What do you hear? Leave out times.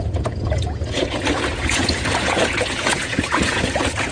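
Geese bathing in a shallow plastic paddling pool, splashing the water with many short splashes.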